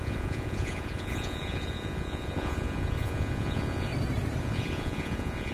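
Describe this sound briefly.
Pet budgerigars chirping and chattering in short high calls over a steady low rumble of street traffic.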